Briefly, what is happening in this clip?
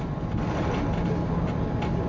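Cabin noise inside an Airbus A340-300 taxiing: a steady rumble from the idling CFM56 engines and the rolling wheels, with a steady hum.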